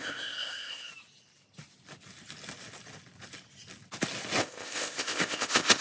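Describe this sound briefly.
Dry sugarcane mulch being shaken out of a plastic bag onto a garden bed.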